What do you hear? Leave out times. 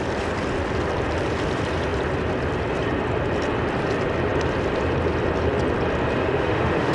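Freight train of hopper wagons behind a Class 185 electric locomotive running along the track: a steady rumble that grows gradually louder.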